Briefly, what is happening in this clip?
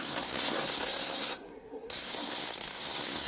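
Electric arc welding on a steel engine run stand.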